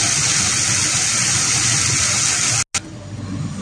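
Mashed banana cooking in melted butter and sugar in a frying pan, sizzling faintly as a steady hiss. The hiss cuts off suddenly about three seconds in.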